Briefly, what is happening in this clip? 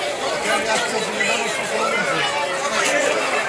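Many people talking at once: steady overlapping crowd chatter with no clear words.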